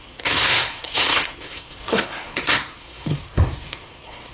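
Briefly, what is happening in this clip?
A deck of red-backed playing cards being shuffled by hand in a series of short bursts.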